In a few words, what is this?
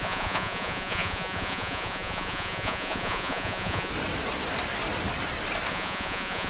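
rain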